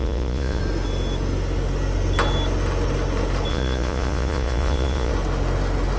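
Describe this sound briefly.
Bryant Evolution inverter outdoor unit running with a steady low hum and whoosh.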